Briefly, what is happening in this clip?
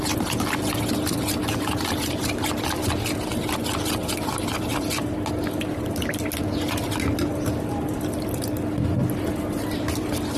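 A metal spoon stirring flour and water into a slurry in a glass bowl, with many quick clinks and scrapes against the glass, over a steady low hum.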